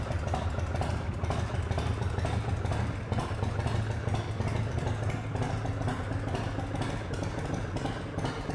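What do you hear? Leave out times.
A 100 cubic inch Ultima V-twin engine in a custom motorcycle, running steadily at idle after a start on choke.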